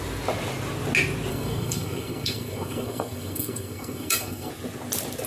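A few sharp clicks and taps of a spoon against an iron kadai as ghee is spooned in, over a faint low hum.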